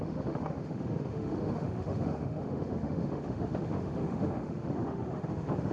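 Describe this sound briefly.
Motorbike riding along a road: steady engine and wind rush on the microphone.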